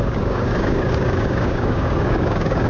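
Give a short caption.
Dirt bike engine running steadily and loud through a race lap, with a few faint knocks.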